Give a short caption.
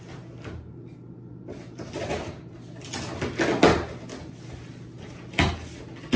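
A package being handled and opened: a run of knocks and bumps with some rustling.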